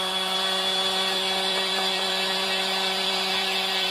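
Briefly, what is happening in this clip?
Router spindle of a hobby CNC machine running with a steady whine while its small end mill cuts gear teeth out of a wooden board. The pitch dips slightly now and then as the cutter takes load.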